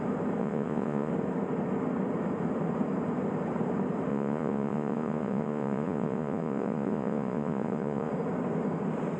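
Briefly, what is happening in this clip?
Cabin noise of a Cessna P210 Silver Eagle in flight: its Rolls-Royce 250 turboprop engine, propeller and airflow make a loud, steady drone heard inside the cockpit.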